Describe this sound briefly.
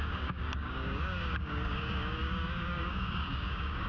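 KTM 150 XC-W two-stroke single-cylinder dirt bike engine at race speed, its revs rising and falling through the gears, with steady wind rush on the helmet-camera microphone.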